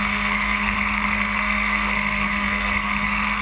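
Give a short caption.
2008 Yamaha R1's inline-four engine running at road speed under a heavy rush of wind noise.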